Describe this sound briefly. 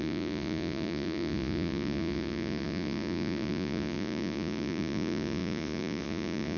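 Engines running steadily.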